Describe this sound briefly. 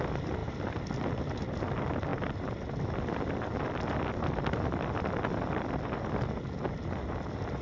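Wind buffeting the microphone of a Cycliq Fly12 CE camera-light on a road bike moving at about 35–40 km/h.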